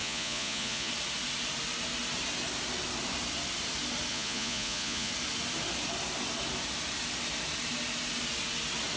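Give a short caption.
Steady industrial machine noise around a Barnaul K849C knuckle-joint forging press: a constant hum under a loud, even hiss like escaping steam or air, with no press strokes or impacts heard.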